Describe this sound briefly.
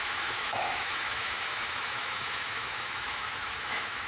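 Food sizzling in a hot cast-iron skillet, broken by two sharp knocks.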